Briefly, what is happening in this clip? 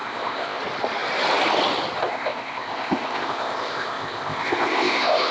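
Small waves breaking and washing up onto a beach: a steady rush of surf with a few sharper splashes.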